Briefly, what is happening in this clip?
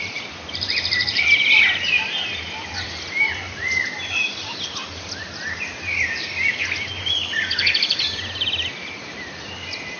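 Several birds chirping and singing at once, a busy chorus of short high calls that goes on the whole time.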